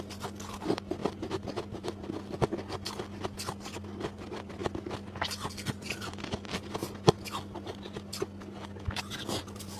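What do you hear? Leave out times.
Close-miked crunching of soft frost ice: a steady run of small crisp crackles as a mouthful is bitten and chewed, with a steady low hum underneath.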